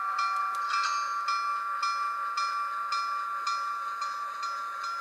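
Sound-equipped HO-scale NW2 switcher's decoder playing a diesel locomotive bell through the model's small speaker, ringing steadily about twice a second over a steady tone.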